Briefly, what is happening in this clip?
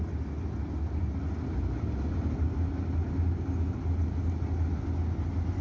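Dasmesh 912 combine harvester running, its engine and threshing machinery giving a steady low drone.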